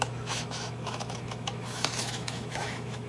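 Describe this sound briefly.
Small scissors cutting through folded paper: faint, irregular snips and scratchy clicks of the blades as the paper is turned.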